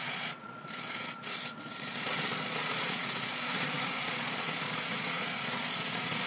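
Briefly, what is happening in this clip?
A turning tool cutting the outside of a large monkey puzzle wood blank spinning on a lathe: a steady hiss and scrape of shavings peeling off the wood, with three short breaks where the tool lifts from the wood.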